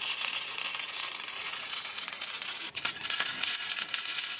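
Wire-feed welder arc welding a steel exhaust pipe: a steady sputtering crackle, with a brief break about three seconds in before it starts again.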